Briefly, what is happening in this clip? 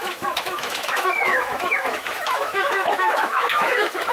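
A flock of hens clucking, with many short, overlapping calls all through.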